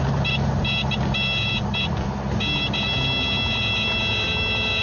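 Light single-engine propeller plane's piston engine running at power on the takeoff roll, a steady low drone. Over it a high-pitched warning tone sounds in short broken stretches from about half a second in, then holds steady for the last two and a half seconds.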